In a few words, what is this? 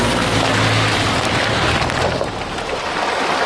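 pickup truck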